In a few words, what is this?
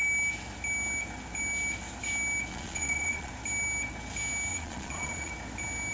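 reversing alarm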